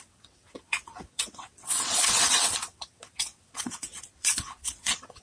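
Doritos tortilla chips rustling and crackling as a hand handles them and dips one, with a run of sharp cracks and clicks in the last two seconds.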